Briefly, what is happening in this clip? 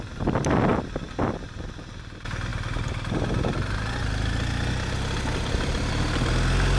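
Motorcycle engine running under way, climbing in pitch as it accelerates, with wind rushing over the camera microphone.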